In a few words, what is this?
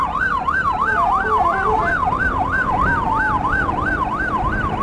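siren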